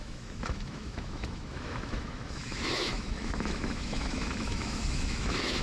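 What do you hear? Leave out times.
Mountain bike riding down a dirt trail: a steady rumble of tyres rolling and wind on the microphone, broken by about six short clatters from the bike going over bumps.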